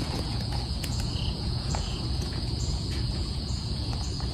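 Crickets chirping faintly: a high trill pulsing about every two-thirds of a second over a steady background hiss.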